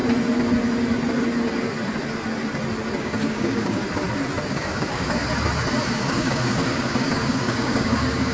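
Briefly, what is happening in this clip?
Engines of a farm tractor and a self-loader truck running steadily while the truck's tilted bed, with the tractor on it, is brought down level.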